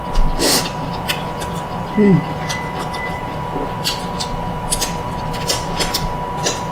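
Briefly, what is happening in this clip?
A person chewing a shrimp with her mouth closed: a scattered string of soft mouth clicks and lip smacks.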